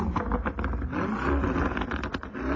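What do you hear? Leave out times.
Performance car engines revving in back-to-back clips. First a Toyota Supra mk4's straight-six revs up and down hard as it slides. After an abrupt cut, a Lamborghini Urus's twin-turbo V8 is revved repeatedly while standing.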